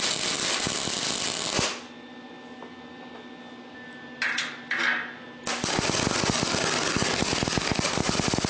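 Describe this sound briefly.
MIG welder plug-welding holes in a steel bumper.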